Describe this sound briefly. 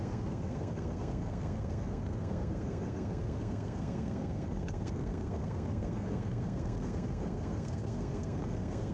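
Steady road and engine noise inside a vehicle's cabin while driving at highway speed on a snow-covered road, a continuous low rumble.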